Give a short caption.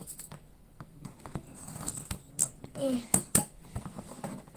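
Scissors snipping through packing tape on a cardboard box, with the box being handled and knocked on a wooden floor: scattered sharp clicks and knocks with quiet stretches between.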